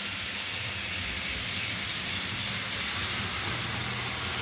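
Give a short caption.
Model trains running on the layout's track: a steady rumble and hiss of small wheels on rail and the locomotive motors.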